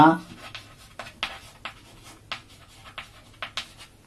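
Chalk writing on a blackboard: a scatter of short, sharp taps and scrapes at irregular intervals as letters are formed.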